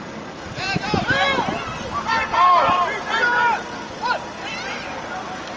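Distant shouting voices across a youth football field: several high-pitched calls and yells, between about one and four and a half seconds in.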